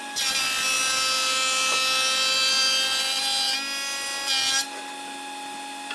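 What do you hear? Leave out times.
Woodworking power machines cutting hardwood: several stretches of loud, steady cutting noise that start and stop abruptly.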